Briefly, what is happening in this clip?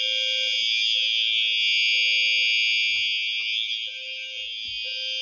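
Fire alarm system in alarm after a manual pull station is pulled. Several horns sound together.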